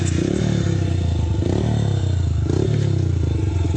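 Dirt bike engine running at idle, its revs rising and falling a few times.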